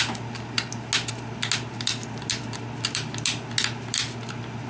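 Copper-tipped pressure flaker pressing small flakes off the edge of an obsidian biface: sharp, irregular clicks and snaps, about three or four a second, as the edge is bevelled. A steady low hum runs underneath.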